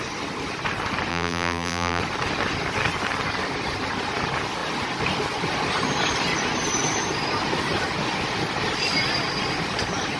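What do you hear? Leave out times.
Chennai MRTS electric local train running on elevated track, heard from the coach doorway: steady noise of wheels on rails and rushing air.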